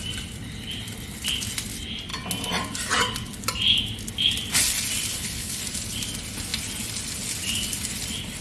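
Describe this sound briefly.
Egg omelette cooking in a cast-iron pan, with a faint sizzle and several clinks and scrapes of a spoon, glass lid and steel spatula against the pan.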